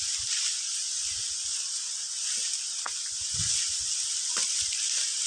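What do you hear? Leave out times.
Dry rice stalks and leaves rustling close against the microphone.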